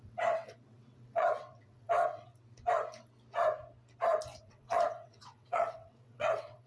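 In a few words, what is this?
dog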